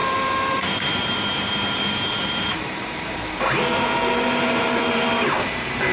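Anet A8 3D printer's stepper motors whining in steady tones as it prints, with a click about a second in. About three and a half seconds in, a louder two-second stretch of tones rises, holds and falls away as the print head travels across the gantry.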